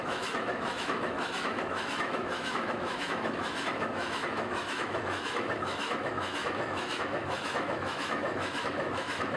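1925 two-cylinder, 40 hp Brons slow-running marine engine running steadily: a loud, even rhythmic clatter at about three beats a second.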